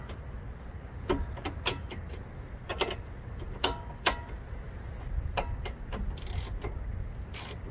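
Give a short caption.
Steel wrenches, one of them a ratcheting wrench, clicking and clinking on the strut-to-steering-knuckle bolts of a 2018 Jeep Renegade's front suspension as they are loosened: irregular sharp metal clicks and taps, a few ringing briefly.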